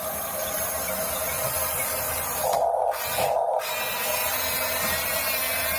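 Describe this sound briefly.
Huina 569 RC bulldozer driving, with its electric track motors and gearing whirring and grinding while its sound module plays along.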